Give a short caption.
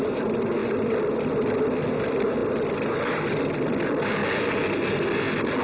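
Old film soundtrack of a storm and electrical laboratory machinery: a steady, dense rushing noise with no distinct thunderclaps or knocks.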